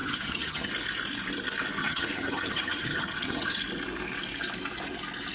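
Water pouring in a steady stream from a hose pipe into a part-filled plastic tub, splashing as it fills.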